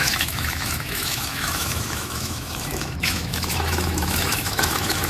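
Water pouring in a thin stream into a stainless-steel bowl of small brinjals, filling it with a steady splashing that begins about a quarter of half a second in.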